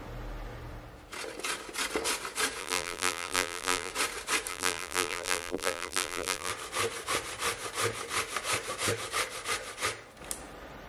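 Peeled zucchini rubbed over the coarse holes of a stainless-steel grater: faint, even rasping strokes, about four or five a second, starting a little over a second in and stopping shortly before the end.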